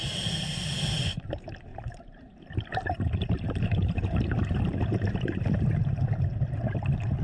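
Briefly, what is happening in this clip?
Scuba diver breathing through a regulator underwater.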